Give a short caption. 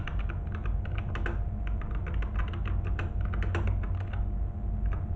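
Typing on a computer keyboard: quick, irregular key clicks over a low steady hum.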